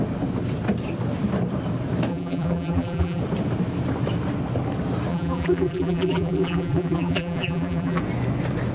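Steady low hum and rumble inside a Sydney double-deck train carriage, with scattered light clicks and knocks from the phone being handled. A brief laugh comes near the end.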